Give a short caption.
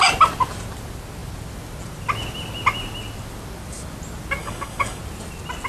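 Domestic chickens clucking.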